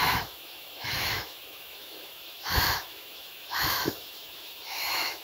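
Clear slime mixed with crushed pressed powder being squeezed and kneaded by hand, giving soft squelches about once a second, two of them ending in a small sharp pop.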